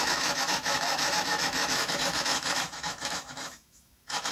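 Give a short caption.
A small hand file rubbed in quick back-and-forth strokes along wooden dollhouse gable trim, smoothing the edge.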